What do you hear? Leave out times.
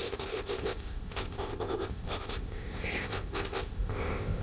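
Pencil drawing on sketchbook paper, close to the microphone: soft, quick scratching strokes following one another in an irregular run.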